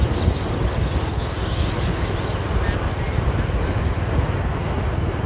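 Steady wind rumble on the microphone of a camera carried on a moving vehicle, with the vehicle's running noise underneath.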